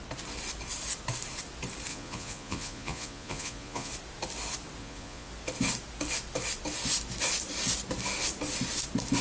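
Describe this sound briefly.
Flat paintbrush bristles rubbing black paint onto bare wood in quick, repeated back-and-forth strokes.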